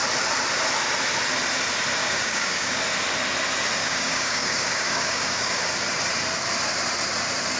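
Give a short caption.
Automatic truck wheel wash: many high-pressure spray nozzles hissing hard against a dump truck's wheels and chassis, over the truck's diesel engine running as it creeps through.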